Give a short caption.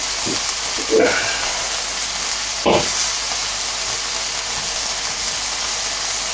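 Beef and vegetable stir fry sizzling steadily in a steel wok.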